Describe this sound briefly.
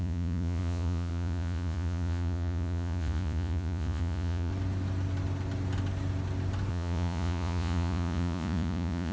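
Light aircraft's piston engine and propeller running at taxi power, heard from inside the cockpit.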